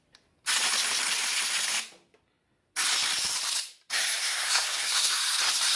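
Aerosol spray can hissing in three bursts, the last and longest starting about four seconds in, as a cleaning spray is applied to a small two-stroke engine's cylinder to spruce it up.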